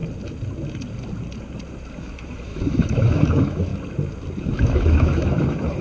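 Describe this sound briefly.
Scuba breathing through a regulator, heard underwater.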